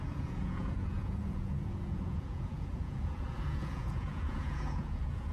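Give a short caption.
Car road noise in slow freeway traffic: a steady low rumble of engine and tyres, with a couple of brief swells as nearby vehicles pass.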